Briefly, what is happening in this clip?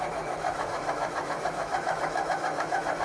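Turret milling machine's spindle running steadily with a fast, even pulse, its power quill feed carrying a reamer down through a Cooper S rocker arm bushing to size it.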